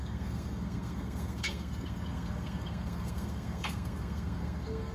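Steady low background hum with two light clicks, the first about one and a half seconds in and a fainter one near four seconds. A louder hum cuts in abruptly at the very end.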